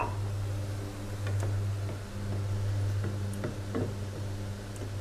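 A spatula knocking and ticking against a stainless steel saucepan while a chilli paste is stirred: one sharp knock at the start, then a few lighter ticks. A steady low hum runs underneath.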